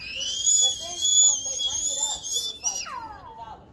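Bicycle brakes squealing: a loud, high-pitched squeal held for about three seconds that slides down in pitch and fades as the bike slows.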